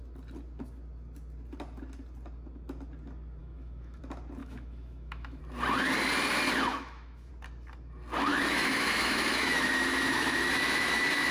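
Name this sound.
food processor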